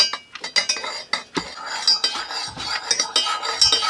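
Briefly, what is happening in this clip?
Kitchen handling sounds in quick cuts: a paper coffee filter rustling as it is fitted into a silicone pour-over dripper.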